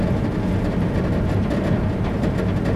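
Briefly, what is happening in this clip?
Car driving on a gravel road, heard from inside the cabin: the engine and the tyres on loose gravel make a steady rumble with a low hum.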